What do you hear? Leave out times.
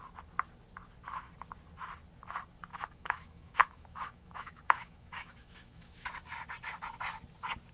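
A threaded plastic plug being turned by hand in a metal pipe fitting. The threads and fitting give a faint, irregular run of small clicks and scrapes.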